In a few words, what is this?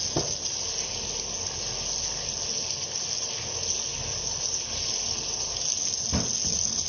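water tap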